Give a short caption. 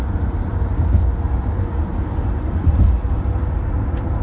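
Steady low road and engine rumble heard inside the cabin of a moving car, with a faint even hum above it.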